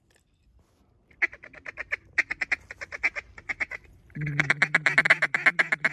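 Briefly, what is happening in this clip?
Duck call blown at a passing group of ducks: long, fast strings of quacks and chatter.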